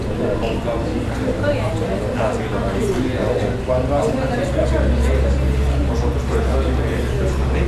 Cra., Sabaneta, Antioquia, Colombia - Café Zendaya Studio
Café Zendaya Studio en la parte de afuera, en un día nublado.
Sonido tónico: Conversaciones, pájaros.
Señal sonora: Batidoras, licuadoras, tazas.
Se grabó con una zoom H6, con micrófono XY.
Tatiana Flórez Ríos - Tatiana Martínez Ospino - Vanessa Zapata Zapata